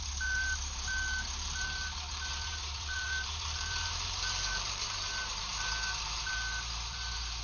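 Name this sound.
backup alarm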